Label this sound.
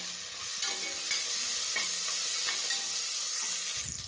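frying food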